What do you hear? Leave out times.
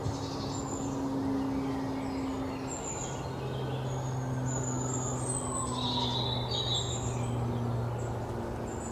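Birds chirping in short high calls.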